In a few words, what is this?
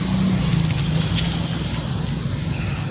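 engine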